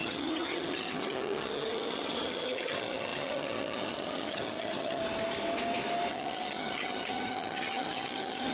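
Zip-line trolley pulleys whirring along the steel cable, a single whine that rises slowly and steadily in pitch as the rider picks up speed, over a steady hiss with a few sharp clicks.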